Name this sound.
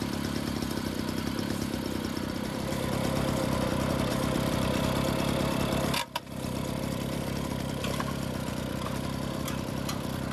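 moped engine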